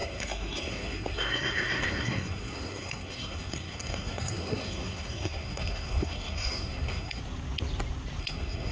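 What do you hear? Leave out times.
A horse moving around a sand arena, its hoofbeats heard as a rhythmic clip-clop.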